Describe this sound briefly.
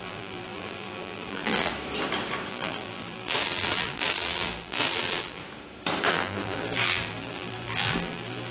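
Staple gun firing staples through upholstery fabric into a wooden bed frame.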